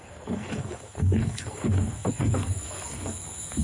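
Water lapping and sloshing against a small boat's hull in soft, irregular splashes.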